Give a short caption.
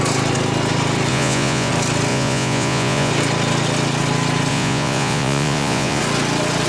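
Small lawn-mower engine of a homemade go-kart running under load as the kart is driven across grass.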